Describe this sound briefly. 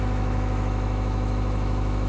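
Ford 555C backhoe loader's diesel engine running steadily while the backhoe boom and bucket are worked hydraulically, with the pitch of the drone shifting as the controls are moved.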